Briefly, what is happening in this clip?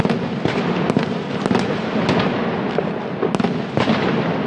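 Fireworks display: aerial shells launching and bursting in a rapid, irregular series of sharp bangs over a steady wash of noise.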